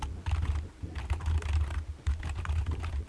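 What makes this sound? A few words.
keyboard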